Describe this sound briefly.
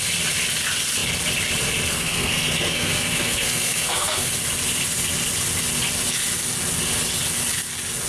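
Commercial wok burner running on high heat with a steady rushing roar, with hissing and sizzling from the hot wok.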